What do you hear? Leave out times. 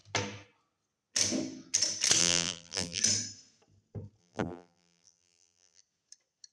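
Steel parts of a Type 56 AK-pattern rifle clicking and clanking as it is stripped: the bolt carrier is slid out of the receiver and parts are set down on a wooden table.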